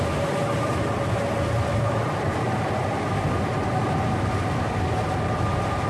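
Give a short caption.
Pilot boat running alongside a moving cruise ship: the boat's engines run steadily and water rushes between the two hulls, with a steady hum of several held tones over the rumble.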